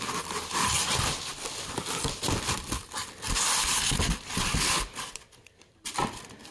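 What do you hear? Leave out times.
Packaging crinkling and rustling as a packed item is handled and unwrapped, with scattered sharp clicks and knocks.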